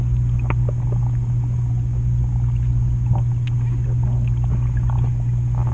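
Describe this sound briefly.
Underwater sound in a swimming pool: a steady low hum with scattered small clicks and bubbly pops.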